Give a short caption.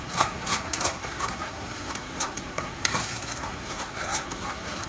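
Wire balloon whisk stirring thick milk pudding in a pot, its wires scraping and clicking irregularly against the pot's sides and bottom as the pudding starts to thicken.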